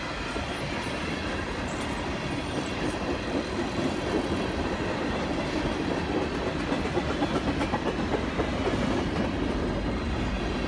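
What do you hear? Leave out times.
Freight train of tank cars rolling past close by: a steady rumble of wheels on rail with the clickety-clack of rail joints.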